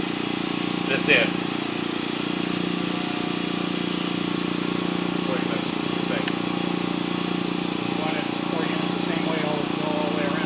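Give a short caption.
A steady engine hum runs throughout.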